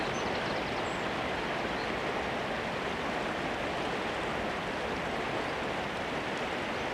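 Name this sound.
water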